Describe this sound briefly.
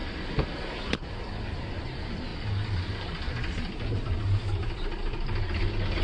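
Car driving, its engine and road noise heard from inside the cabin as a steady rumble that grows gradually louder.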